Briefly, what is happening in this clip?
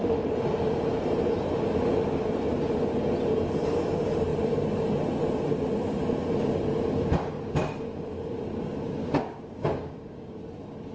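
1928 Peter Witt streetcar heard from inside while running on its rails: a steady rumble under a continuous hum, with a few sharp clacks from the wheels.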